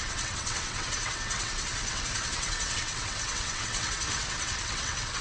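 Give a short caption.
Steady mechanical running noise, a continuous hiss and rattle of machinery, in a hayloft. It is broken a few times by dull thumps as small square hay bales are set down on the stack.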